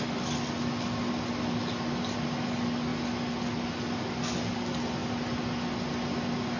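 Steady mechanical hum with a constant low tone, like an appliance or air conditioner running in a small room, with a few faint crunches of chewing a fried spring roll.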